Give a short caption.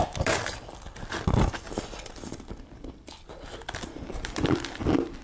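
Crushed ice being bitten and chewed close to the microphone.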